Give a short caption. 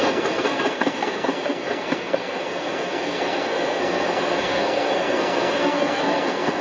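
Freight train of tank cars rolling past, a loud steady rumble of wheels on rail with clickety-clack over the rail joints.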